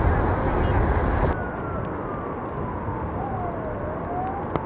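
An emergency-vehicle siren wailing slowly over a steady outdoor hum: its pitch falls for about two and a half seconds, then rises again. Before it, a louder low rumbling noise cuts off abruptly about one and a half seconds in.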